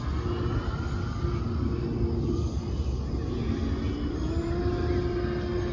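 E-flite Stearman PT-17 electric RC biplane flying overhead, its motor and propeller giving a steady tone that rises and falls in pitch as it manoeuvres, over a low rumble.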